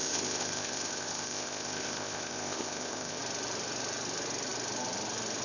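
35mm film projector running, its mechanism making a fast, even, rhythmic clatter.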